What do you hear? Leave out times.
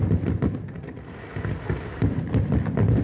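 Aerial firework shells bursting in quick succession: many overlapping sharp bangs, with a crackling hiss filling the gaps between them.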